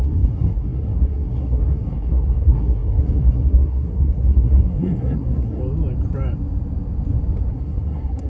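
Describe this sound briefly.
Steady low road and engine rumble heard inside the cabin of a moving vehicle.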